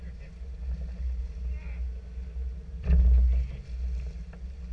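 Steady low rumble aboard a sport-fishing boat, swelling loudest for about half a second around three seconds in, with faint voices under it.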